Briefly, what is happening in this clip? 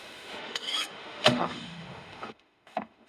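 Meat sizzling in a wire grill basket on a smoking grill.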